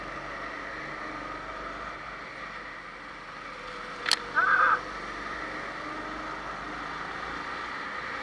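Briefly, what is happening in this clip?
Go-kart engine heard from on board, its pitch rising and falling with the throttle through the corners.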